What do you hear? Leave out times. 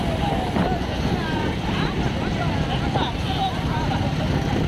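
Motorcycle and car engines of a slow road procession, with the voices of a crowd calling out over them.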